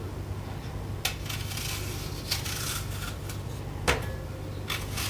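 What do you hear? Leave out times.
Small kitchen knife peeling an apple by hand: faint, repeated scraping strokes as the blade cuts under the skin, with a few soft clicks.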